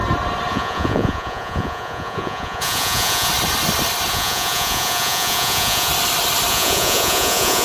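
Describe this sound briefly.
Case IH 95C tractor's engine running steadily under load while it drives a PTO-powered rotary power harrow through tilled soil.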